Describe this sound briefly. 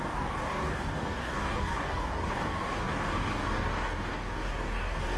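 Honda XRE 190 motorcycle's single-cylinder engine running steadily as the bike rides over loose, soft sand, with a loud, unbroken low rumble.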